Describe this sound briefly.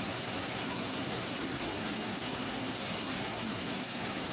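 Warp knitting machine running at speed as it knits balcony-screen net, a loud, steady, very fast mechanical clatter that never lets up.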